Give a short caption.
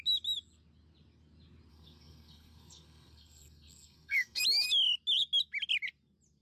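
Female oriental magpie-robin calling, a recorded lure call.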